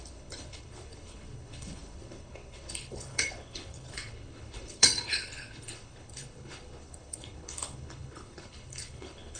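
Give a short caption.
Metal spoons and forks clinking and scraping against glass plates while two people eat chow mein noodles. The clinks are scattered and light.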